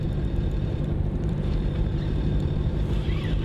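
A fishing cutter's engine running steadily, a constant low drone.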